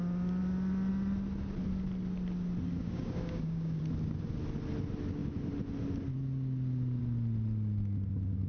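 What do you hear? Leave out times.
Yamaha FZ-09's inline three-cylinder engine on a Black Widow carbon-fibre full exhaust with the baffle out, heard from the rider's seat at speed. The revs fall back early.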